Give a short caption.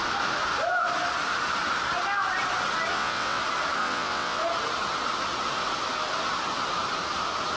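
Steady rush of a small waterfall pouring into a rock-walled pool, with brief calls and voices from people in the water now and then.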